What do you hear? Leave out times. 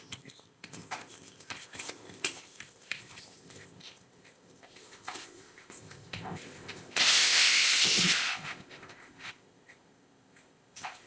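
Small clicks and taps from a precision screwdriver and gloved fingers working on a laptop's M.2 SSD and its retaining screw.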